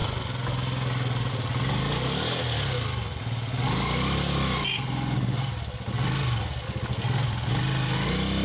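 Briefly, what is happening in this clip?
A small engine running steadily with a low hum, its pitch rising and falling a few times as it revs.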